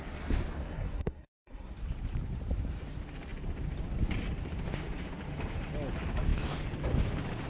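Wind buffeting the camera microphone in a snowstorm: a dense, dull low rumble. It drops out to silence for a moment about a second in.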